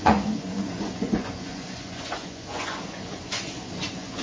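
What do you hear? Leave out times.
A few short knocks and clicks.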